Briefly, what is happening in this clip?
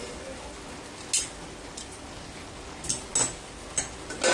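Scattered clinks and clatter of metal kitchen utensils and cookware, several sharp strikes at irregular intervals.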